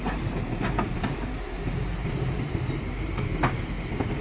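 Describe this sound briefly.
XCMG crawler excavator's diesel engine running steadily, with sharp knocks and clanks now and then as the machine is worked.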